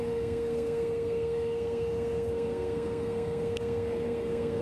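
Jet engine noise heard inside an Airbus airliner's cabin during the climb after takeoff: a loud, steady rush with a constant mid-pitched hum over it. A single faint click comes about three and a half seconds in.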